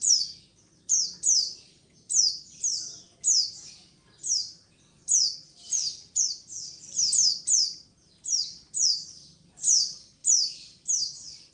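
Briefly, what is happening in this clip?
Female white-eye (pleci) calling noisily.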